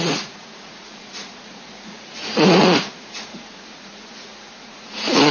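Domestic cat snoring in deep sleep: short rasping snores, one with each breath, about every two and a half seconds, with quiet between them.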